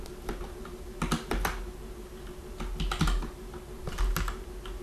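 Computer keyboard typing: irregular keystrokes in short runs, with pauses between them.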